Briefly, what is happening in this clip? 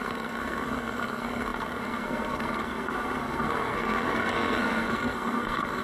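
Motorcycle engine running at a steady pace while riding up a gravel track, heard from a bike-mounted camera. The engine note swells slightly now and then, with a few sharp knocks from the rough surface.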